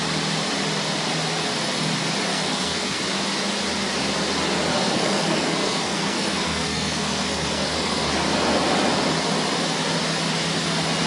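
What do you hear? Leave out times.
Gas torch burner hissing steadily as its blue flame is swept over a car's painted hood.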